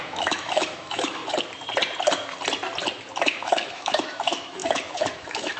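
A Rottweiler lapping water from a plastic bowl, a steady run of wet laps at about three a second.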